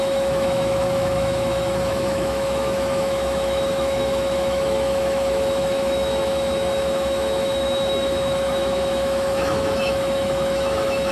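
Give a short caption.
A dust-collection vacuum runs with a steady rush.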